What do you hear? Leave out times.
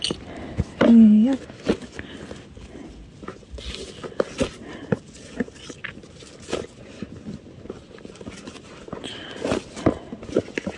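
Hands handling a paperboard chocolate gift box and its satin ribbon: scattered light taps, scrapes and rustles of the box being turned and untied.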